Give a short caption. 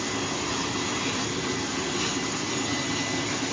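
Concorde's Olympus 593 turbojet running on a ground test stand: a steady rushing jet noise with a thin high whine over it, holding even throughout.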